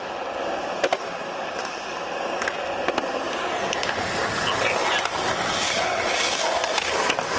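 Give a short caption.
Skateboard wheels rolling over asphalt, a continuous loud rumble, broken by a few sharp clacks of the board.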